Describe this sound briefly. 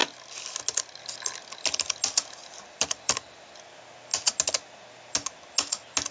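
Typing on a slim low-profile computer keyboard: quick, light key clicks in uneven runs with brief pauses between them.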